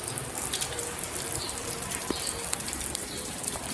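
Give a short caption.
Spice-coated chicken pieces deep-frying in hot oil.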